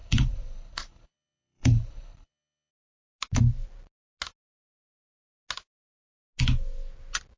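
Computer keyboard and mouse clicks, sparse and irregular, some in quick clusters of two or three, each with a short dull thud.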